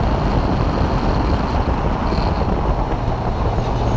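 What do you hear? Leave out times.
Open-wheel single-seater race car driven at speed on track, heard from an onboard camera: a loud, steady mix of engine noise and wind rush over the microphone.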